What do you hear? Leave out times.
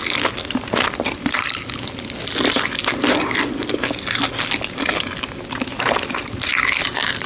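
Biting and chewing crispy garlic fried chicken close to the microphone: a dense run of sharp crunches as the crisp coating breaks.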